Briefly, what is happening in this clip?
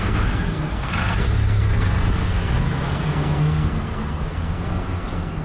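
Road traffic passing close by.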